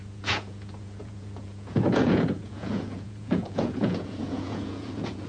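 A door being opened and shut: a click, then a loud clunk and scrape about two seconds in, followed by several knocks and a rattle. A steady low hum runs underneath.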